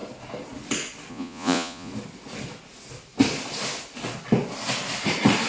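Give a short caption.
Packing tape on a cardboard box being slit with a small knife and ripped off, with the cardboard flaps rustling and knocking in short, irregular bursts.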